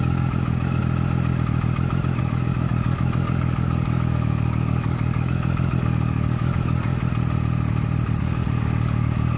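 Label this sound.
motorcycle engine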